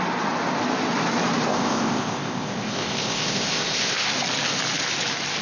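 Cars passing on a wet road, their tyres hissing on the wet surface, swelling as each one goes by, about one and a half seconds in and again about four seconds in, then fading.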